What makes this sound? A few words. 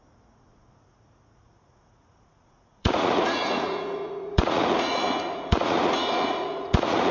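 pistol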